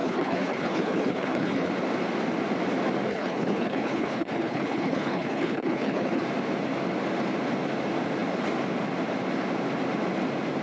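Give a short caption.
Cabin noise inside a Boeing 767-300 airliner on approach with its flaps extended: a steady roar of airflow and engines, heard from a seat over the wing.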